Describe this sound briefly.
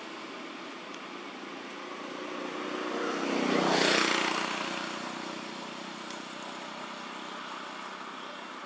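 A vehicle passing by.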